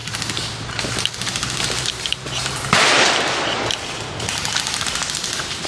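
Airsoft guns firing: scattered sharp single pops, one louder crack about two and a half seconds in, then a rapid, even string of shots of automatic fire in the second half.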